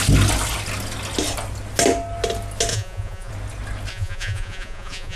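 Water draining and dripping from a colander of rinsed raw shrimp into a steel sink, with a dull thump just after the start and a metal clank with a brief ring about two seconds in, followed by two lighter knocks as the stainless steel bowl is handled.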